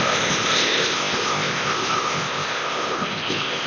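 Steady rushing background noise of a room, even throughout, with a faint steady whine in it and no voices standing out.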